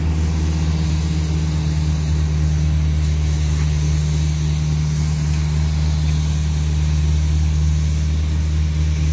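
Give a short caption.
Engine of a pneumatic-tyred road roller running loudly and steadily with a deep, even hum.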